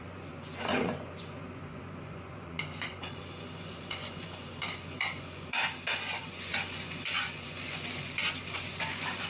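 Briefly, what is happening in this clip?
Chopped garlic sizzling in hot oil in an aluminium wok, with a metal ladle clinking and scraping against the pan as it is stirred.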